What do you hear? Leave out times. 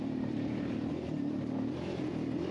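Quad bike engine running under changing throttle while riding off-road.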